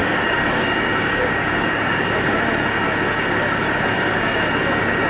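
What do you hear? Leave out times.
Engine running steadily, a continuous drone with several constant tones.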